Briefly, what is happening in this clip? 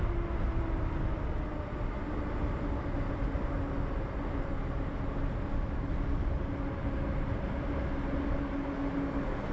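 Lyric Graffiti e-bike's electric motor whining as it rides at speed.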